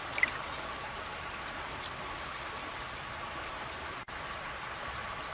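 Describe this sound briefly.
Hands plunging into shallow river water.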